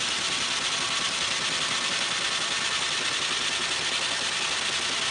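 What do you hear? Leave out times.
IBM 1403 impact line printer printing continuously at speed, a loud, dense, cacophonous mechanical chatter, while it runs the powers-of-2 demonstration printout.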